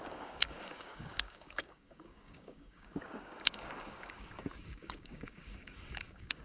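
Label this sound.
kayak hull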